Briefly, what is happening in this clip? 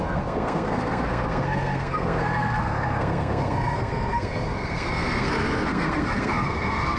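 Stark Varg electric dirt bike riding a rough, muddy trail: the electric motor whines, its pitch rising and falling with throttle and speed, over the rattle of the drivetrain, suspension and knobby tyres, with a few sharp knocks as the bike hits bumps.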